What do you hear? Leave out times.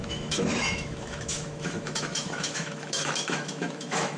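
Dog licking and nosing a stainless steel food bowl that is emptied of food, the tongue and muzzle pushing it about in many irregular metallic clinks and scrapes.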